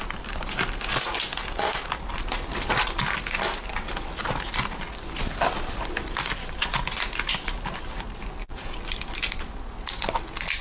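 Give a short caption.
Shells and legs of small raw marinated crabs cracking and crunching as they are pulled apart by hand, in irregular sharp clicks and crackles.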